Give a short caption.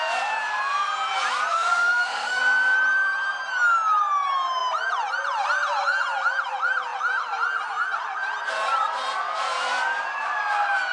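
Several emergency vehicle sirens wailing at once, their pitches sweeping up and down out of step with each other.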